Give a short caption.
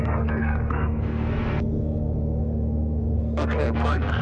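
Cabin drone of a Piper Warrior II's four-cylinder Lycoming engine and fixed-pitch propeller in cruise flight.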